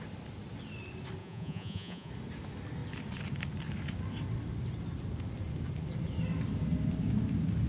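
A cat eating rice from a styrofoam tray, with soft chewing and a few short clicks about three seconds in. Brief bird chirps sound now and then over a low rumble that swells toward the end.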